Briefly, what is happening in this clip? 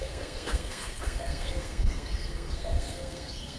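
Outdoor ambience: wind rumbling on the microphone, with small birds chirping here and there.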